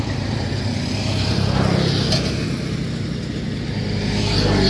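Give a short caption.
A motorcycle engine running steadily.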